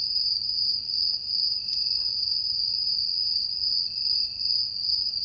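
Crickets trilling steadily in one unbroken high-pitched drone.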